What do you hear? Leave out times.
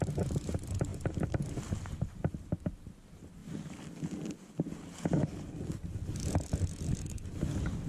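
Danielsson L5W fly reel clicking irregularly as line is wound in and pulled off while a hooked fish is played on a bent rod, over wind and handling rumble on the body-mounted microphone.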